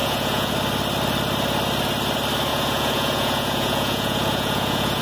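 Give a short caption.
Kohler Magnum 18 air-cooled opposed-twin engine idling steadily at a very low, cold idle, its note shifting slightly a few times.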